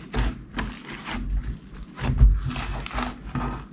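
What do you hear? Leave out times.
Slime being squeezed and folded by hand, giving a quick, irregular run of sticky clicks and pops with soft low thuds.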